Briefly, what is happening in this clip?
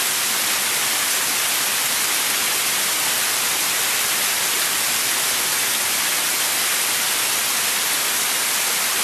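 Steady, even hiss of falling water, unchanging throughout.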